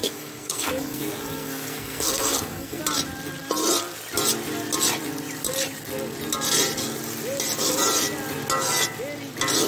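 Perforated steel ladle stirring and scraping sliced onions, green chillies and ginger-garlic paste around a black kadai, over the sizzle of the mixture frying in oil. The ladle strikes the pan in repeated strokes.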